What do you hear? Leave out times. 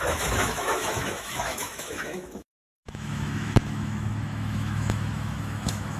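Water sloshing and splashing as an animal moves about in a shallow bathtub. After a short break, a steady low mechanical hum takes over, with three sharp clicks.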